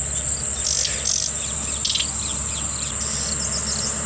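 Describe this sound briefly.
A steady, high-pitched chirring of insects, likely crickets, goes on throughout. Scattered short clicks and light knocks sound over it.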